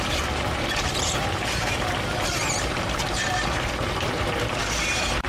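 Metal ladle stirring and scraping through a simmering pan of spicy braised chicken as sliced green onion, onion and chilli are folded in, in short bursts of scraping and clinking over a steady low hum.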